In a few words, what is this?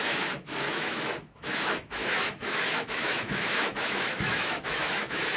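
sanding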